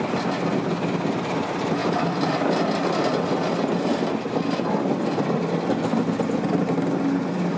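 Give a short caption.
Diesel engines of a Class 35 'Hymek' and a Class 14 diesel-hydraulic locomotive running as the coupled pair move slowly past, a steady engine drone over rumble.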